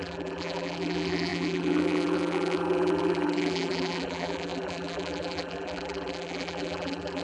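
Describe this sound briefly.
Buell 1125R's V-twin engine running under way over steady wind and road rush.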